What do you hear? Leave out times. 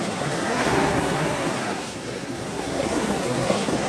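Ocean surf breaking and washing up the beach, the rush swelling and easing as each wave comes in.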